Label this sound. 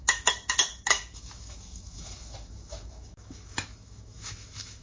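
tongs and bowl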